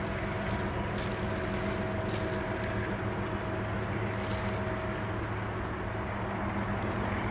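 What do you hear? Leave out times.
Diesel freight locomotive engine running steadily with a low hum, under the rumble of a freight train.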